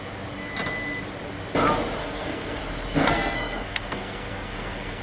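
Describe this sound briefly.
Resistance spot welding gun fusing a car body's A-pillar panel.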